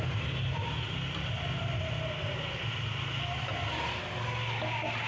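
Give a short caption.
Metal spatula scraping and stirring chicken pieces in spice paste in a wok.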